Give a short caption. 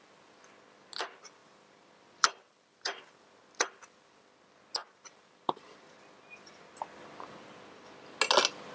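Chef's knife slicing red chillies on a plastic cutting board.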